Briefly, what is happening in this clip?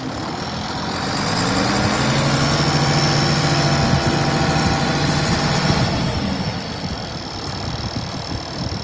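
International Harvester 1486 tractor's turbocharged six-cylinder diesel engine running steadily at low speed.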